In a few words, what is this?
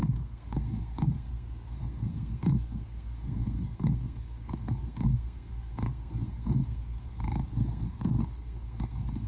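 cat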